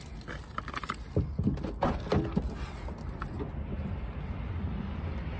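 Handling noises inside a van cabin: a quick run of clicks and knocks, the loudest near two and a half seconds in, then a steady low rumble.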